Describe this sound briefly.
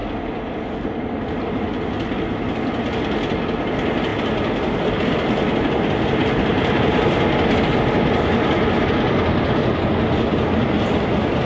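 Narrow-gauge diesel-electric locomotives passing close, with engine and wheel-on-rail rumble.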